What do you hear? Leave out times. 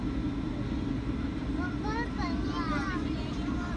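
Steady low rumble of a moving vehicle, unchanging throughout.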